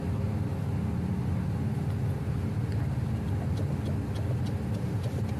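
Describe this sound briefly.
A steady low mechanical hum, like an engine running close by.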